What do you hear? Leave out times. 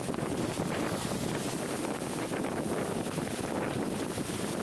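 Wind buffeting the microphone of a trimaran under sail through a choppy sea, over the rush of water along the hulls. The noise is steady throughout.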